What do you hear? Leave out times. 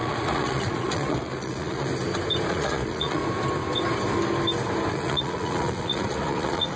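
John Deere tractor's diesel engine running steadily under way, heard from inside the cab.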